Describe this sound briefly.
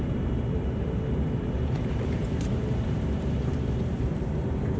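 Caterpillar 308 mini excavator's diesel engine running steadily under work.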